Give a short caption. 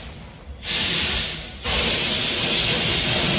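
A loud, steady hiss of noise that comes in two short bursts.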